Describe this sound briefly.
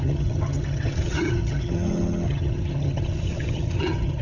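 Steady low drone of a fishing boat's engine, with a few light clicks from plastic tackle boxes being handled and opened.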